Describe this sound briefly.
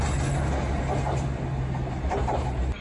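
East Midlands Railway Class 222 Meridian diesel multiple unit running past at close range. Its underfloor diesel engines give a deep drone over the rumble of the wheels on the rails.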